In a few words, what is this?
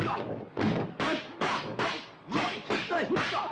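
fight sound effects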